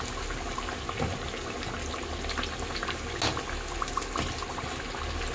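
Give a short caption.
Urad dal fritters deep-frying in hot oil in an iron kadai.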